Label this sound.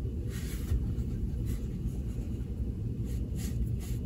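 blending brush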